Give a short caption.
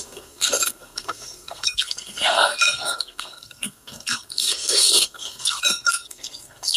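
Close-up eating sounds of noodle soup: chewing and slurping wet noodles in irregular bursts.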